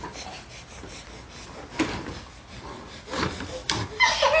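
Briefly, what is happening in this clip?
Hard plastic ride-on toy knocking and rubbing as toddlers grab and pull at its ladder.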